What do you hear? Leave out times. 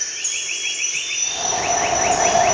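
Crickets or other insects chirping steadily, with runs of fast repeated chirps.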